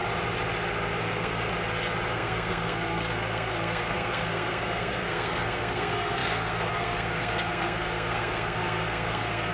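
Yanmar EG83Y tractor's diesel engine running steadily under load while pulling a mouldboard plow through the field.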